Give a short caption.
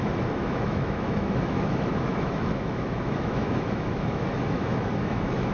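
Steady road and tyre noise with a low engine hum from a car cruising at highway speed.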